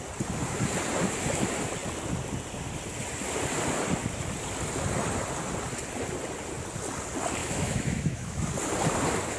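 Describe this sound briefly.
Wind buffeting the microphone over small waves washing on the shore.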